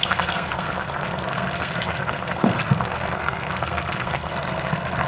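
Pork-belly kimchi stew bubbling steadily in a pot over medium heat, with a single sharp knock just under two and a half seconds in.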